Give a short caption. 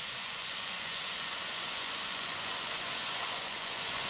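HO scale model trains running on sectional track: a steady high-pitched whir of the locomotives' electric motors and the wheels rolling on the rails.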